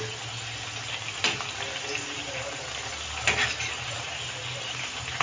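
Mathri deep-frying in oil on a low flame: a gentle, steady sizzle, with a few light clicks of a utensil against the pan as the pieces are turned.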